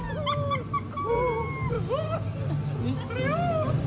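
Jungle animal calls from a rainforest ride's soundscape: a jumble of short yelping, whistling and chirping cries that slide up and down in pitch, over a steady low hum.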